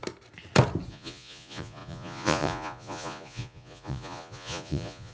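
Cardboard packaging being handled and opened by hand: irregular knocks, taps and rustling scrapes of card and paper flaps. The loudest knock comes about half a second in.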